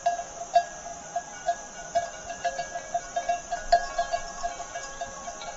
Soundscapes > Nature
Bells and Cows, Lod Cave, Thailand (March 10, 2019)
Recording of cow bells and ambient animal sounds near Lod Cave, Thailand. Peaceful rural environment with occasional distant echoes.
peaceful, Thailand, Lod, animals, field, recording, cows, rural, bells, echo, Cave, ambient